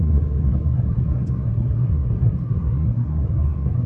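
Steady low rumble of a passenger train carriage running along the track at speed, heard from inside the carriage.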